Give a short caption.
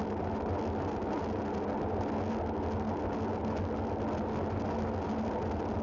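Steady wind rush and rumble on the microphone of a camera mounted on a road bike while riding at speed, heavy and low-pitched, with tyre noise on asphalt beneath it.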